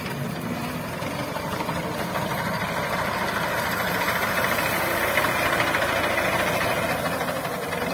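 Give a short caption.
Tractor engine running and driving a front-mounted wheat reaper cutting standing wheat, with a dense mechanical clatter.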